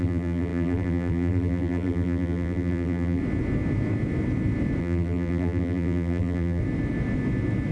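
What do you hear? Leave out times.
Jet airliner's turbofan engines heard from inside the cabin during the climb after takeoff: a steady rushing noise with a low hum and a thin, steady high whine.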